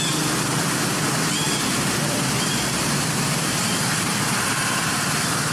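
Macaque giving a high-pitched, arching cry about a third of half a second in, then a few fainter, shorter squeaks over the next few seconds, over a steady background hiss.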